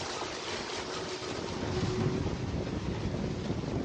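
Toyota Land Cruiser's tyres splashing through muddy puddles and rolling over a wet gravel track, with a splash right at the start and a low rumble growing stronger from about two seconds in. Wind buffets the microphone throughout.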